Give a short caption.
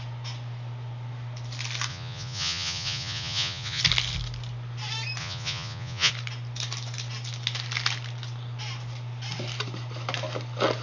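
Foil booster-pack wrappers and packaging crinkling and rustling as they are handled, in irregular short crackles, over a steady low hum.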